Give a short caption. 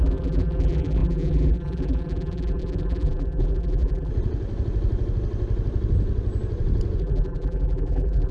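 Motorcycle engine running as the bike rides at low speed, under a steady low rumble.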